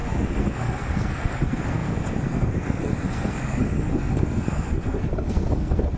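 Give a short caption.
Strong wind rushing and buffeting the microphone in a sandstorm, a constant loud low rumble, with vehicle engine noise from a garbage truck and traffic underneath it.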